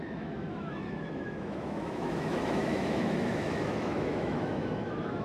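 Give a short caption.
Steel roller coaster train rumbling along its track overhead.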